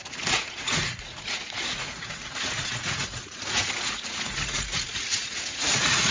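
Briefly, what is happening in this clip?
Plastic packaging crinkling and rustling as it is handled, in irregular bursts with short quiet gaps.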